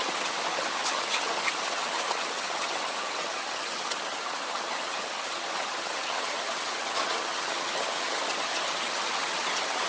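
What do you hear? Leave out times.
Steady rain ambience: an even hiss of falling rain with scattered sharp drop ticks.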